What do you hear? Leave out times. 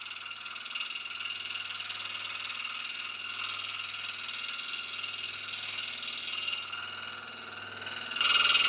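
Scroll saw running and cutting through a stiff laminated sheet of cotton paper bonded with JB Weld.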